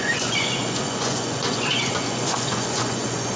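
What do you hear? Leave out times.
Propane camp stove being lit with a few sharp clicks.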